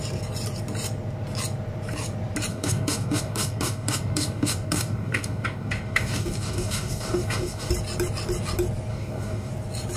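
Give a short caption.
Hand whisk beating flour into chocolate cake batter in a glass bowl, its wires scraping and ticking rapidly against the glass.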